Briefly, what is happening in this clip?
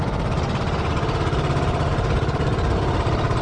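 An outrigger boat's engine running steadily at speed, with water rushing and splashing past the hull.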